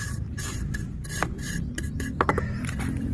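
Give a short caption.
A small garden trowel scraping and scooping rice-husk planting mix in a plant pot: scattered clicks and rustling crackles.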